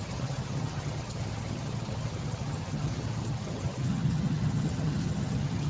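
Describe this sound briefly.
Heavy rainy-season downpour falling steadily.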